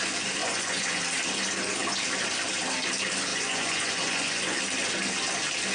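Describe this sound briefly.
Water running from a tap into a partly filled bathtub, a steady, unbroken rush.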